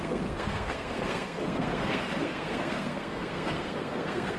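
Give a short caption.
Sea surf breaking and washing up a sandy beach, a steady rushing hiss, with wind buffeting the microphone. A wave washes in louder late on.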